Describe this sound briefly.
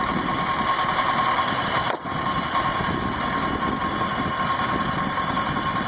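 Farm tractor engine running steadily while powering the hydraulics of a tractor-mounted fence post driver.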